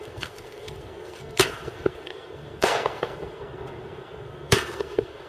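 Dominator Premium Artillery Shell, a consumer mortar-fired firework shell, going off: three sharp bangs about a second and a half apart, the middle one trailing a brief crackle.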